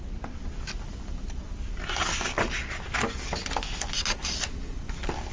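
Page of a picture book being turned and handled: a short papery rustle about one and a half seconds in, with scattered light clicks and taps from fingers on the pages.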